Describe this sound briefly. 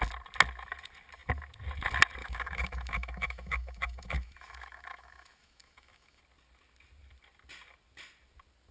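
Airsoft rifle firing rapid bursts.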